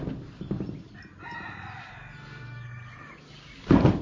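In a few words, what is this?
rooster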